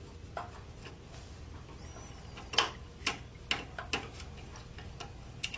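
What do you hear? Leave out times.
Small Phillips screwdriver turning out a screw from a desktop computer's graphics card bracket.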